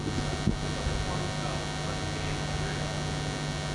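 Steady electrical mains hum over hiss from the sound system, with a faint off-microphone voice in the room.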